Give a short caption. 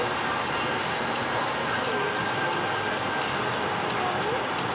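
Steady rumble of a passing freight train.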